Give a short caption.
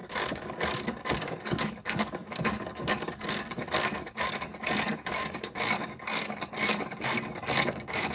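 Hand socket ratchet wrench clicking steadily as it turns a bolt on the car's underside, a long, even run of quick clicks.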